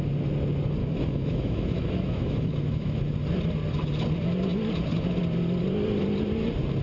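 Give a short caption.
Off-road race truck's engine heard from inside the cab at racing speed, its pitch climbing and dropping several times as the revs rise and fall, over constant noise of the running truck and its tyres on dirt.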